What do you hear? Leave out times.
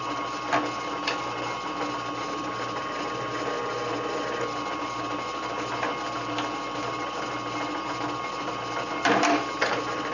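Metal lathe running with a 5/8-inch twist drill in the tailstock chuck cutting into the spinning workpiece: a steady mechanical whir of the lathe's gears with a constant whine.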